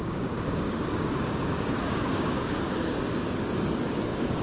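Ocean surf breaking and washing up a sandy beach, a steady rush of water noise, with wind on the microphone.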